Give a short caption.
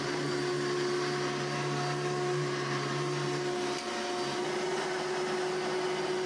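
Red Hoover Encore Supreme upright vacuum cleaner running steadily while pushed over carpet, a continuous motor hum.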